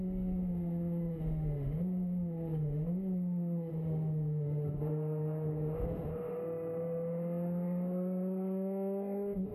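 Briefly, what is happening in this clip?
MG Metro race car's four-cylinder engine at high revs, heard from inside the cabin. Its pitch climbs slowly and steadily under acceleration and falls abruptly a few times.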